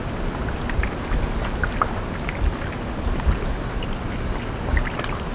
赤馬漁港, Xiyu Township - Waves and tides
In the dock, Waves and tides
Zoom H6 +Rode NT4
Xiyu Township, 澎5鄉道, 22 October 2014